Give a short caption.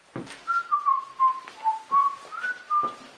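A person whistling a cheerful tune of short notes, with sharp taps falling roughly on the beat.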